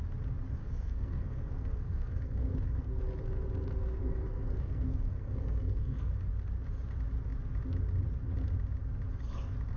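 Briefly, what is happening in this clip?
Inside a moving Amtrak passenger train car: a steady deep rumble of the train running along the track at speed.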